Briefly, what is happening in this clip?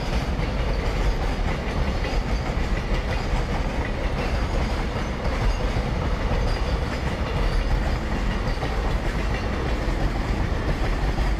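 Container-laden flat wagons of a long freight train rolling past on the track, a steady rumble of wheels on rail.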